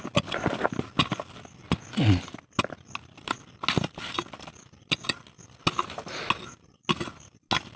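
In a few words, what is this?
hoe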